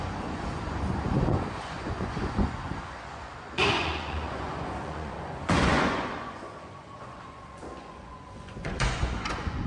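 Sliding glass balcony door knocking about four seconds in, then thudding shut more heavily about six seconds in, the loudest sound. Near the end, a door handle and latch click as an interior door is opened.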